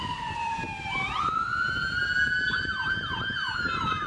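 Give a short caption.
Ambulance sirens on a two-vehicle emergency ambulance and rapid-response car convoy.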